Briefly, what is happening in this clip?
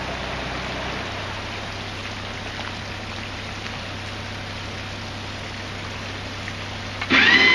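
Narrowboat diesel engine idling steadily in a lock chamber.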